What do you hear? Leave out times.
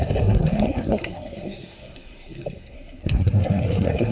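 A diver's scuba regulator heard underwater, exhaust bubbles gurgling out in a burst with each breath.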